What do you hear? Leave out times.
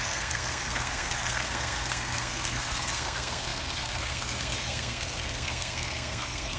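Backyard pondless waterfall.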